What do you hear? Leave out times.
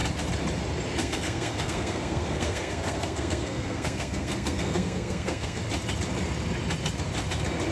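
Passenger train carriages rolling past on the rails, with the clatter of wheels over rail joints.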